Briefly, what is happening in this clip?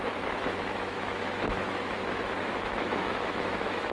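Steady hiss and crackle of an old 1940s film soundtrack.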